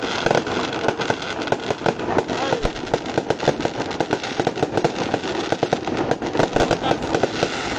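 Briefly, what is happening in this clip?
Fireworks display.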